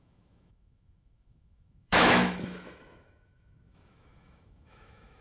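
A single shot from an AR-15-type carbine: one sharp, loud report about two seconds in that dies away over about a second. It is the fifth and last round of a zeroing group.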